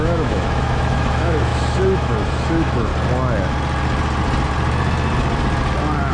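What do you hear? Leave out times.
Briggs & Stratton Vanguard engine electric-started on choke.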